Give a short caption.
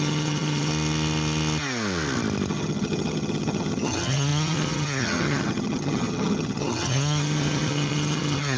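Mitsubishi TL20 two-stroke brush cutter engine, Ryobi-badged, idling steadily.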